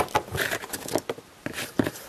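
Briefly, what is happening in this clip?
Plastic Littlest Pet Shop figure tapped along a hard floor by hand to mimic walking.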